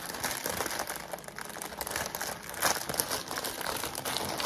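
White plastic poly mailer bag crinkling as it is handled and pulled open by hand, with two louder crackles, about three seconds in and near the end.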